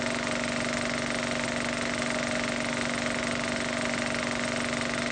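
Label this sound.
machine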